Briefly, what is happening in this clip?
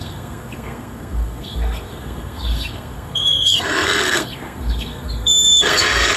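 Red-tailed hawk screeching.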